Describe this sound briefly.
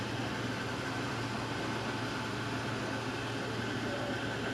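Small rice mill running: its belt-driven hulling and polishing machines make a steady, loud mechanical drone with a constant low hum underneath.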